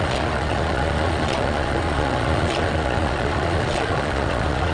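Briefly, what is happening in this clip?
Engine of a truck-mounted water-well drilling rig running steadily.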